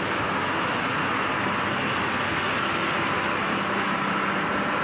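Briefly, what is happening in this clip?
A vehicle driving through a shallow river: a steady, even rush of engine and river water churning around the wheels.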